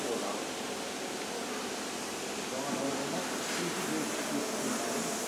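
Indistinct voices of people talking at a distance over a steady background hiss, louder around the middle.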